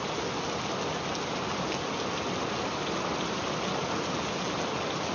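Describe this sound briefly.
Steady, even hiss like falling rain.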